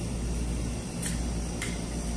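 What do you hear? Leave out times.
Steady low machine hum under a scattering of light clicks and knocks from a telescopic fishing rod being handled.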